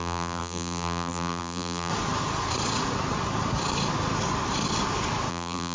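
Domestic cat purring steadily while being scratched under the chin, the purr swelling in a cycle of about once a second.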